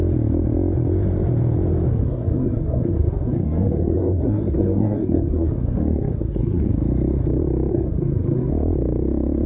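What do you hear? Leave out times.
A 450 four-stroke dirt bike engine running hard on a trail ride, its note rising and falling with the throttle, with knocks and clatter from the bike over rough ground.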